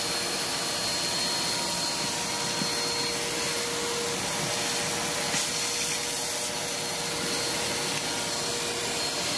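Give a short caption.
Vacuum cleaner running steadily over a hardwood floor, its motor giving a constant whine over the rush of suction.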